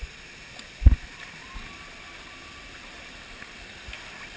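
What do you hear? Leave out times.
Steady rush of falling and churning water in a water-park splash pool, heard through a head-mounted GoPro.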